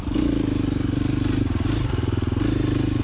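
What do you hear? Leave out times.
KTM 350 XC-F single-cylinder four-stroke dirt bike engine running under constantly changing throttle. The pitch rises and falls.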